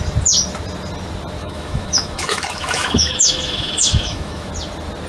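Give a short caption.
Small birds chirping over and over in short, quick falling calls.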